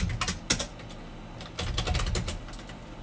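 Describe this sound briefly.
Typing on a computer keyboard: an irregular run of key clicks as a line of code is entered.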